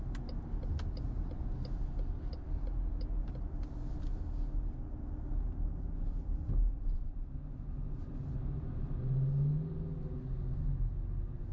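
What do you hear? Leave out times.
Car driving in city traffic: a steady engine and tyre rumble.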